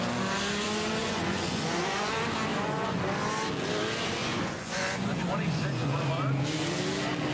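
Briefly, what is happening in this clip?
A field of four-cylinder enduro race cars running together on the track, many engines overlapping, their pitch rising and falling as they rev.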